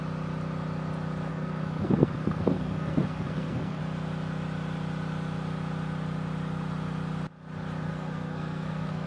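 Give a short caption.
A fire truck's engine running steadily, with a high whine over the drone.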